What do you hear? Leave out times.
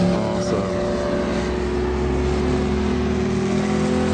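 Moki radial engine of a giant-scale RC F4U Corsair model running at high power as it takes off.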